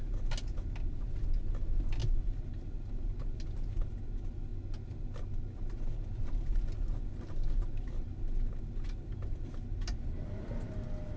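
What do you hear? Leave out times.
Off-road vehicle driving over a rough dirt track.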